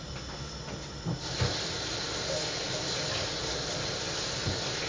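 Kitchen tap turned on about a second in, with a knock, then water running steadily into the sink.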